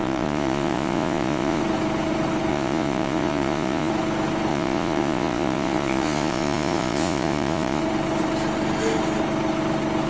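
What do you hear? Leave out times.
Nissan Diesel Space Runner city bus's diesel engine running steadily.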